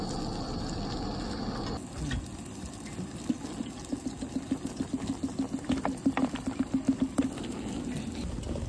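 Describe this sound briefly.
Steady hiss of food cooking.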